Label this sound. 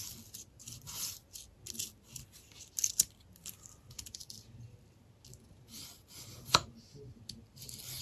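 tool sharpening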